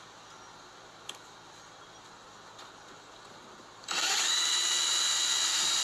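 Power drill boring a hole into plywood, starting about two-thirds of the way in: it spins up and then runs with a steady high whine.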